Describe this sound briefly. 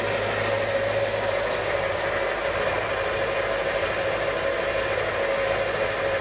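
Inboard engine of a Yamaha STR28 boat idling steadily.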